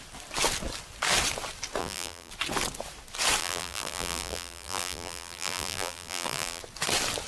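Footsteps of two people walking slowly over dry fallen leaves: a faint crunching rustle with each step, about one and a half steps a second, with a sharper crack about six seconds in.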